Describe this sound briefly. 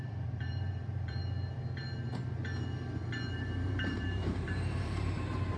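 MBTA commuter rail diesel locomotive running in close past the platform, its engine drone heavy.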